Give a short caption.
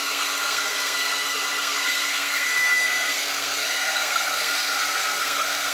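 Conair Ionic Conditioner hand-held hair dryer running steadily: a constant blowing hiss with a steady high whine.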